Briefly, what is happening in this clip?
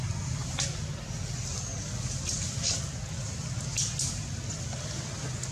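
Steady low rumble of background noise.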